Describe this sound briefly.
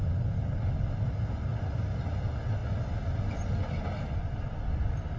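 Steady road and wind rumble of a vehicle driving at speed, heard from the moving vehicle.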